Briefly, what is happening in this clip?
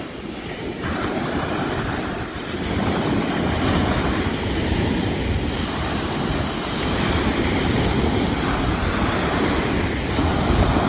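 Small waves breaking and washing up a sandy shore.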